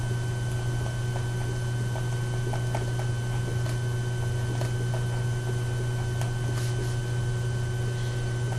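Steady low electrical hum with a fainter high steady tone above it and a few faint ticks.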